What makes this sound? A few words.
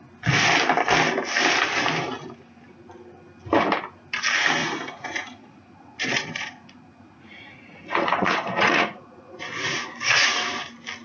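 granola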